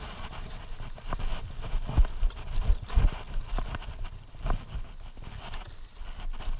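Mountain bike rolling over a rough, rocky dirt trail: tyres crunching over stones and leaf litter, with irregular knocks and rattles as the bike jolts over rocks and roots, and a few heavier thumps around the middle.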